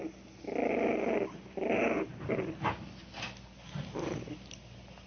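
Young Scottish terrier puppies, about three and a half weeks old, making small growls and grunts as they play: several short bursts, the longest about half a second in, fewer and softer in the second half.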